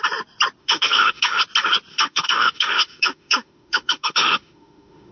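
Capuchin monkey yelling a rapid series of short, sharp alarm calls, about four a second, which stop abruptly near the end: warning calls at cows that frighten him.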